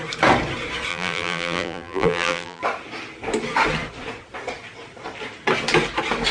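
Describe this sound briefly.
Wire whisk beating a leche flan custard mixture in a stainless steel bowl, the metal wires clinking and scraping against the bowl.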